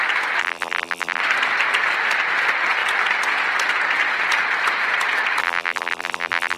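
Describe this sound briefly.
Large audience applauding steadily: a dense, unbroken clatter of many hands clapping.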